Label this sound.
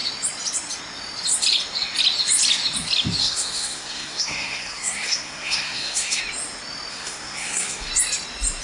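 bird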